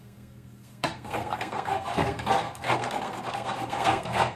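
Rough scraping and rubbing as paint-mixing supplies are handled off-camera, starting about a second in and going on in many short strokes.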